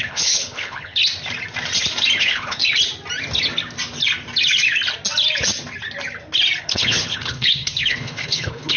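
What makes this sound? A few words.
budgie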